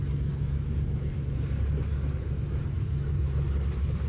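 Runabout motorboat cruising slowly at about 5 mph: the engine runs with a steady low drone under wind noise buffeting the microphone.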